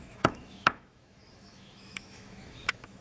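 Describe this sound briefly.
Pestle pounding onion in a mortar.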